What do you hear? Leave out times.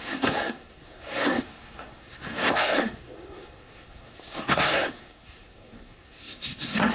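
Kitchen knife slicing tomato and lemon on a wooden cutting board.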